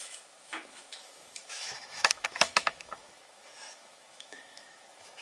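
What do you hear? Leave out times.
Pencil marking a board against a ruler: faint scratches and light taps.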